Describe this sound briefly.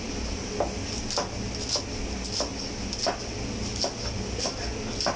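Kitchen knife chopping a stack of romaine lettuce leaves on a plastic cutting board.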